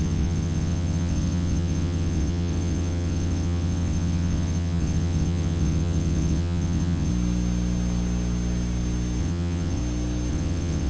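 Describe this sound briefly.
Steady low electrical hum with hiss and a thin high whine above it: the background noise of a transfer of a film with no soundtrack.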